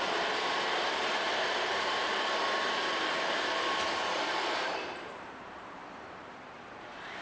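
LL-302 robot vacuum cleaner running: a steady, loud whirring hiss with a faint whine that drops to a much lower level about five seconds in and swells again near the end.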